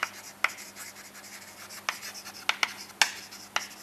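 Chalk writing on a chalkboard: a string of short, sharp taps and scratches at irregular intervals as a word is written, over a faint steady low hum.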